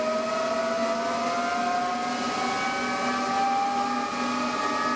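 Military helicopter's turbine engine whining, the pitch climbing slowly and steadily as the engine spools up at start-up, with the rotor blades turning.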